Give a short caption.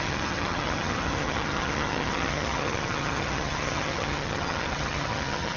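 Heavy diesel trucks' engines running steadily under load.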